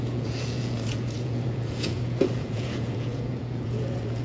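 Sunflower seeds being scooped from a tray and poured into a plastic bag: scattered short rattles, scrapes and plastic rustles, the sharpest about two and a half seconds in, over a steady low hum.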